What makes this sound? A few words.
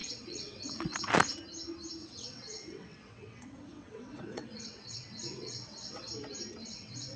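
bird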